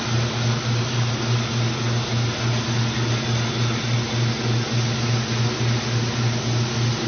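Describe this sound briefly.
Running aquarium equipment: a steady low hum that pulses fast and evenly, with a hiss over it, from the air supply feeding a bubble curtain and the tank's other machinery.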